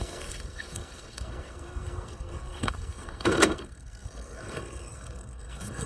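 Axial SCX10 III Gladiator RC crawler working its way down a steep muddy descent: a faint electric-motor whine with scattered knocks and scrapes of tyres and chassis on the ground. A short louder burst of noise comes about three seconds in.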